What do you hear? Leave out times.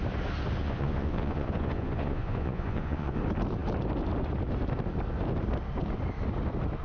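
Heavy wind buffeting on the camera microphone while riding along a road in an open tuk tuk, a loud, steady rushing rumble.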